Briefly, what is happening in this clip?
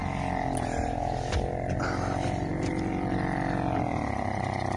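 Old British Seagull two-stroke outboard motor running steadily on a small boat out on the water.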